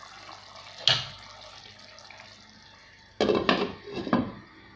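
A glass pot lid set down onto a pan of stew, clinking and rattling a few times over about a second, past the middle. There is a single short knock about a second in.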